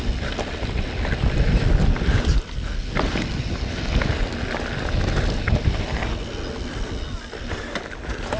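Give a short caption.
Specialized Enduro 29 mountain bike rolling down a dirt singletrack: tyre noise on dirt with the bike rattling and knocking sharply over bumps a handful of times. Wind buffets the handlebar camera's microphone.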